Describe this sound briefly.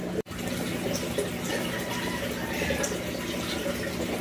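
Air bubbling steadily up through an aquarium's K1 micro moving-bed filter from an air stone: a fizzy, crackling water sound over a steady low hum.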